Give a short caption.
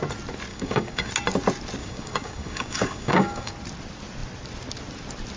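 Serrated steak knife and fork cutting a cooked steak on a ceramic plate: irregular taps, scrapes and clinks of metal on the plate, a few ringing briefly.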